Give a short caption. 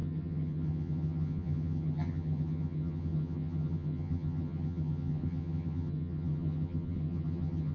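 Steady, low airliner cabin noise in flight: the drone of the jet engines and rushing airflow heard from a window seat.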